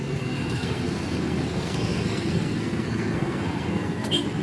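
A steady low engine rumble, with a single sharp clink about four seconds in.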